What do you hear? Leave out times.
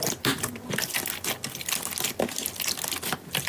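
Hand-played crunchy and slime ASMR sounds in quick succession: first a thin wire slicing down through dry floral foam with a crunchy scraping crackle.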